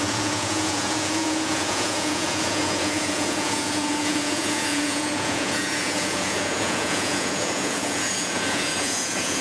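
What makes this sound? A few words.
freight train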